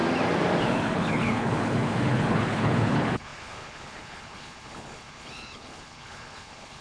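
A loud rushing, wind-like noise with a faint low drone cuts off abruptly a little over three seconds in. Quiet seaside ambience follows, with a few faint bird chirps about five and a half seconds in.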